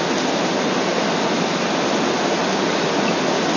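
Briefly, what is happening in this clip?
Steady rain falling, an even hiss with scattered sharp drip clicks, a few of them louder.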